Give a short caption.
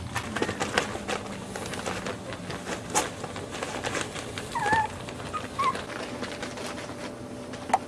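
Chihuahua puppies moving about and playing.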